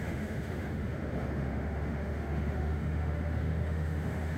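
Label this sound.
engine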